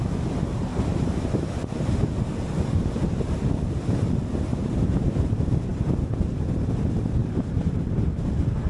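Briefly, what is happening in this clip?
Wind rushing over the microphone and the road noise of a car driving at freeway speed, a steady low rush with no let-up.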